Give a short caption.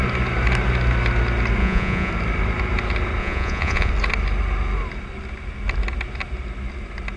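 Motorcycle engine running at speed through a series of bends, its pitch rising and falling with the throttle, over a rush of wind on the action camera.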